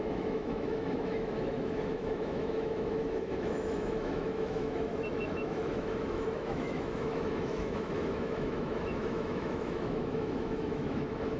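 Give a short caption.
Moscow Metro 81-717/714 subway train running steadily, heard from inside the car: a loud, even rumble of wheels and running gear with a constant hum under it.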